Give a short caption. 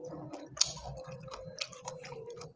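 Close-miked chewing of fried chicken and rice with chilli sambal, full of wet mouth clicks and smacks, with fingers squishing and tearing at the chicken.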